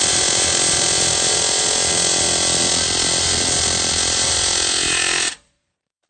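Pneumatic air hammer with a punch bit hammering rapidly and steadily on a sliced rivet in an old Ford F100's riveted steel frame, driving the rivet out. The hammering stops abruptly about five seconds in.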